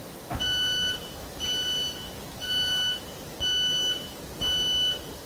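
A train's door warning sounder beeping five times, about one beep a second, each a short high tone, the usual signal that the doors are about to close at a station stop. A short knock comes just before the first beep.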